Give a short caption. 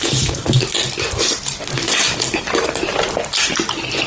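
Close-up wet eating sounds from two people eating fufu and okra soup with chicken by hand: a dense run of slurps, lip smacks and chewing clicks.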